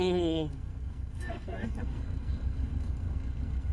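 FAW JH6 truck's diesel engine idling, a low steady rumble heard from inside the cab, with a short word spoken near the start.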